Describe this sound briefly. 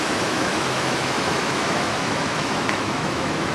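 Steady outdoor background noise, an even hiss with no speech.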